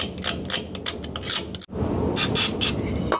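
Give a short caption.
A rag scrubbing grime off a metal ID tag on a truck's rear axle differential, so the gear ratio can be read.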